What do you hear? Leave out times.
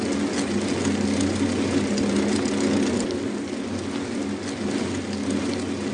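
Steady wind rush and road rumble from riding a bicycle, picked up by a camera mounted on the bike.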